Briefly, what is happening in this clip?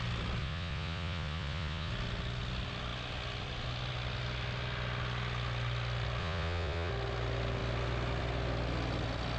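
Sonalika DI-745 III tractor's diesel engine running steadily under heavy load as it pulls a trailer heaped with soil, its pitch shifting only slightly.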